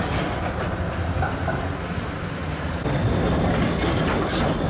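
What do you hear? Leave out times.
Trams running on street track: an older tram pulling away.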